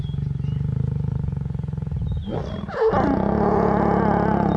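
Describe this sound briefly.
Lions growling while mating: a low, steady rumbling growl.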